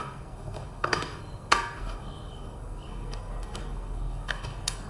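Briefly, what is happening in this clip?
Back of a kitchen knife prying along the seam of a Seagate Expansion portable drive's plastic case: irregular sharp plastic clicks as the blade works the snap-fit clips apart.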